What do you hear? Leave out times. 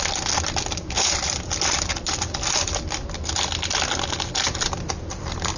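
Plastic wrapping of a box of Panini Mosaic trading cards crinkling and tearing as it is opened by hand, a dense irregular crackle.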